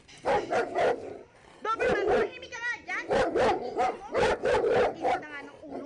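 Dog barking over and over in quick runs of two or three barks, with short high whines between some of the runs.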